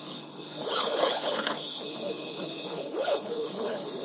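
Low-center-of-gravity RC rock crawler's brushless motor whining at a steady high pitch under load as it crawls up a steep rock face. There are two short, louder grinding spells, about a second in and just after three seconds.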